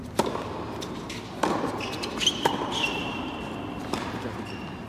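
Tennis rally: a serve struck about half a second in, then several more sharp ball strikes off the rackets, with short high squeaks of shoes on the hard court in the middle of the rally.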